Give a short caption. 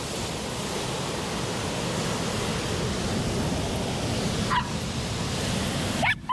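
A dog barking excitedly in quick runs of short barks.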